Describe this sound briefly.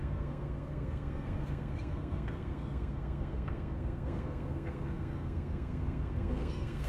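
Heavy construction machinery at a pile-driving site running steadily with a deep engine rumble, broken by about five short, sharp clanks spread through the stretch.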